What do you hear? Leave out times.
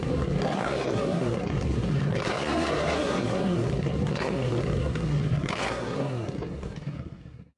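Aprilia ETV 1200 Caponord's 1200 cc V-twin through a Dominator HP1 silencer, revved again and again at standstill.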